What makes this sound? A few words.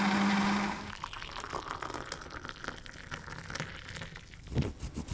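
blender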